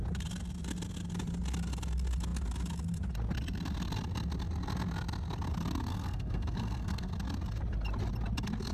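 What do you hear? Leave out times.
Excavator's diesel engine running under load while its hydraulic breaker hammers on concrete, a steady continuous hammering with no pauses.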